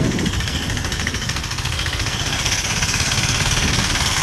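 A small engine running close by with a steady, rapid throb while moving slowly through street traffic.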